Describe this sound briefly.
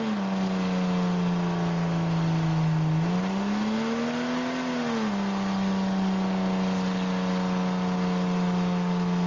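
Jeep Cherokee engine at high revs during a burnout.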